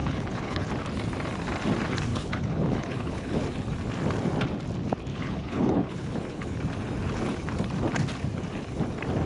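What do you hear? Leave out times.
Mountain bike ridden fast down a dirt singletrack: constant wind buffeting on the camera's microphone over the rumble of knobbly tyres, with frequent short knocks and rattles from the bike over the bumpy trail.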